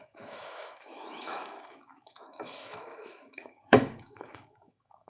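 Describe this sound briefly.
Close-miked wet chewing and slurping of saucy spicy Korean instant noodles, in uneven bursts with short pauses.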